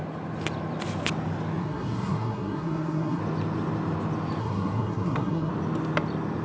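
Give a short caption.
A motor vehicle's engine running steadily with a low, even hum, and a few scattered clicks and knocks.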